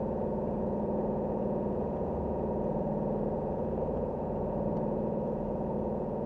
Newport, RI, USA - Boat Sounds
Motor sound from a taxi boat.
Recorded with a contact mic.